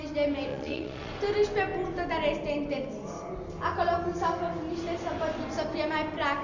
Visit to the Dambovicioara Cave, led by a 14 yr old girl.
Romania, June 2011